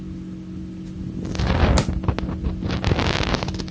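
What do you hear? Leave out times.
Steady low hum of an egg incubator, with several bursts of rustling and one sharp click from handling close to the microphone.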